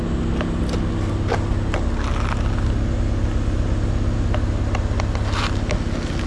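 Car engine running with a steady low hum, with a few faint clicks over it.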